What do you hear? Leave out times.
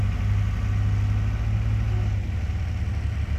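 Case 75XT skid steer's diesel engine running steadily while the machine drives and works its loader arms.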